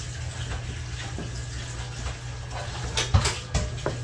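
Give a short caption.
Metal pastry blender cutting shortening into flour in a mixing bowl, with uneven scraping and occasional sharp knocks against the bowl, over a steady low hum.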